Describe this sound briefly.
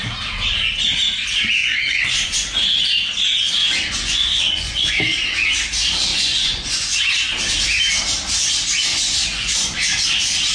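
Cockatiel chicks calling in the nest: a loud, unbroken chorus of rapidly repeated high, harsh calls, the begging calls of nestlings.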